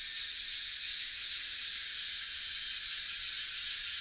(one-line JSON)
{"title": "華龍巷, 南投縣魚池鄉 - Faced with the forest", "date": "2016-06-08 08:06:00", "description": "Faced with the forest, Cicada sounds", "latitude": "23.93", "longitude": "120.89", "altitude": "754", "timezone": "Asia/Taipei"}